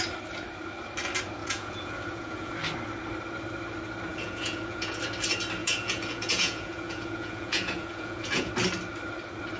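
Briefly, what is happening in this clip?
Scattered metallic clinks, taps and knocks from tubular metal bed-frame parts being handled and fitted together, over a steady background hum.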